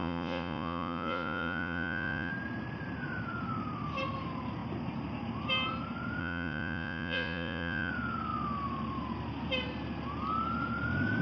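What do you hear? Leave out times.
Emergency vehicle siren at a crash scene, wailing slowly up and down in pitch.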